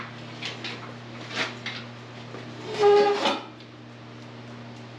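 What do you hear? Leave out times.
Hydraulic engine hoist being pumped to lift an LS V8 with its transmission attached.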